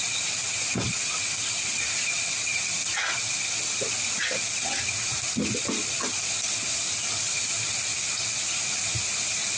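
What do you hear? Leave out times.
Hot oil with garlic, onion and spices frying in a pan: a faint, steady sizzle.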